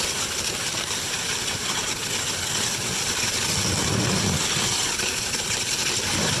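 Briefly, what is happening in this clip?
Wind buffeting the microphone in irregular low gusts, over a steady hiss of dog-sled runners gliding across hard-packed snow.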